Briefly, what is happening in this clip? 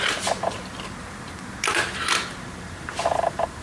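Hard plastic lure tubes clicking and clattering against a wall display rack as a lure in its tube is hung back on its hook. It comes as a string of short, sharp clicks.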